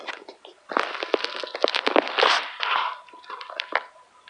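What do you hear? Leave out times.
Ghost-box app (Real Ghost Tools) on a phone's speaker putting out choppy, crackling fragments of garbled sound.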